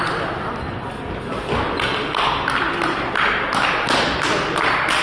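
Voices in a large, echoing sports hall, with a run of sharp knocks about three a second starting about two seconds in.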